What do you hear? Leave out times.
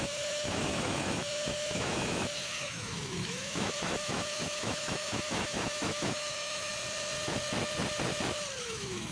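Handheld electric angle grinder cutting into the threaded end of a small steel bolt held in pliers: a steady high motor whine over a rough grinding rattle.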